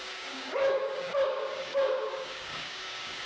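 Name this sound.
dog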